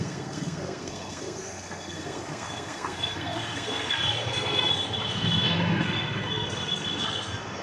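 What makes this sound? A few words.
traffic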